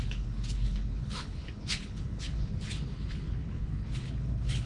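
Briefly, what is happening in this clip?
Footsteps along a paved path, irregular sharp steps over a steady low rumble.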